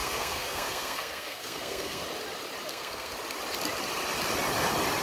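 Sea waves breaking and washing up a sandy beach, a steady rush that swells louder near the end.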